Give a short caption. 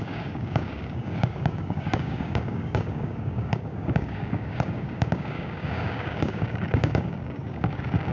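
Aerial fireworks display: an irregular series of sharp bangs from bursting shells over a continuous din.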